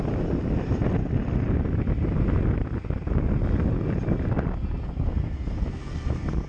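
Wind buffeting the microphone on a sailboat close-hauled in about 20 knots, a loud, steady low rushing, with the hiss and slap of choppy water along the hull.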